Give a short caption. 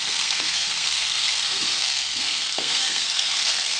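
Sliced chayote and chilies sizzling in hot oil in a wok while a wooden spatula stirs them, with a few light knocks and scrapes of the spatula against the pan.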